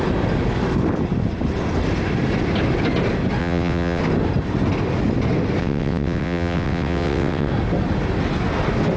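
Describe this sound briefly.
Empty coal train rolling past, its steel wheels running steadily on the rails with a continuous rumble and clatter from the empty cars.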